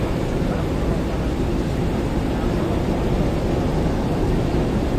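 Steady low rumble of ship engines on the water, mixed with wind noise.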